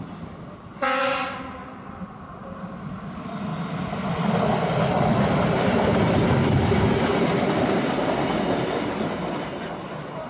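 Class 810 diesel railcar sounding one short horn blast about half a second in. Its diesel engine and wheels on the rails then build up as it passes close by, loudest midway, and fade as it draws away.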